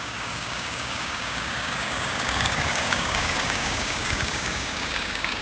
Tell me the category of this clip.
Sound effects > Vehicles